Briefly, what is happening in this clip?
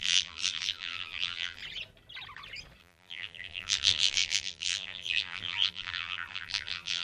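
A flock of budgerigars chattering and chirping continuously, with many overlapping high chirps and squawks.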